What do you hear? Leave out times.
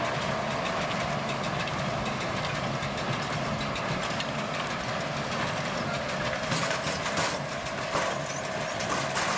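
John Deere 6110 tractor running with an International Harvester 440 baler and McConnel bale packer working behind it, a steady machine hum with occasional clanks from the baling and packing mechanism.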